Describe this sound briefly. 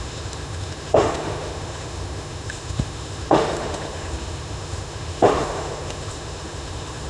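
Small shallow creek trickling over stones, a steady faint water sound.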